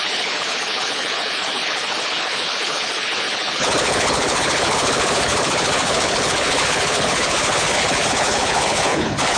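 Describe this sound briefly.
Belt-fed light machine gun on a bipod firing long, unbroken full-auto strings.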